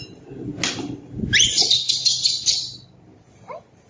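Baby monkey squealing: a rising squeal breaks into a quick run of shrill squeaks lasting over a second, with a short faint squeak near the end. A single knock comes about a second in.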